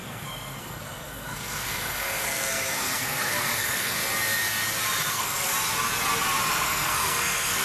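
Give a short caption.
A power tool grinding metal in a welding workshop, a steady harsh rasping hiss with a slightly wavering pitch.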